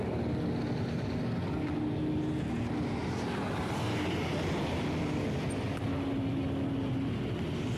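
Car driving in slow traffic, its engine and road noise heard from inside the cabin: a loud, steady rumble with a hum that shifts pitch a few times.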